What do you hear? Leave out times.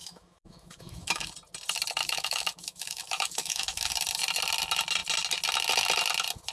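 Damp kitchen sponge scrubbing across a tarnished silver plate in citric acid solution: a steady wet rasping with a few short pauses, as the oxidation is rubbed off.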